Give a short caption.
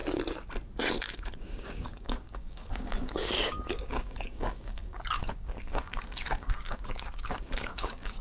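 Close-miked eating: shell cracking and peeling off large raw tiger prawns and the meat being chewed, a steady run of small crackles, clicks and wet mouth sounds.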